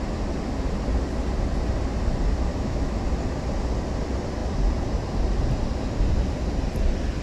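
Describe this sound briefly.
Steady low rumble inside an Amtrak passenger car.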